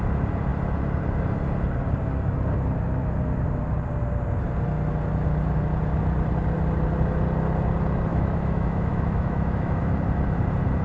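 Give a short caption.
BMW F900XR's parallel-twin engine running steadily at cruising speed, mixed with steady wind and road noise.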